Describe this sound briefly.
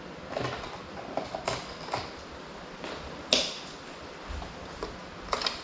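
Scattered light clicks and knocks over faint room hiss.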